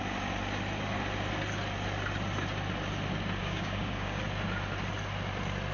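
Al-Ghazi 65 hp diesel tractor engine running steadily under load while pulling a disc harrow through dry soil.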